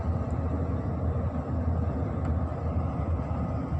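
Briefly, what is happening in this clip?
Steady low wind rumble over choppy open water.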